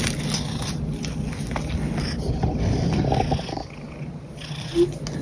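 Domestic cat purring faintly while held on a lap.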